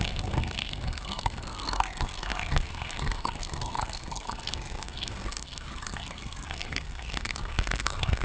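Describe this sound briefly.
Wet ASMR mouth sounds very close to the microphone.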